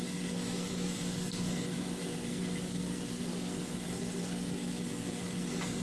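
Steady hum of aquarium pumps with water running and bubbling through the tank system.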